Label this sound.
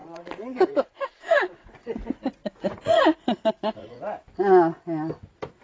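voices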